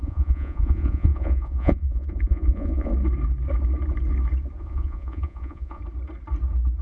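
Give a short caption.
Wind buffeting the microphone of a camera on a sailboat under way: a loud, deep rumble that swells and eases, with a few light knocks.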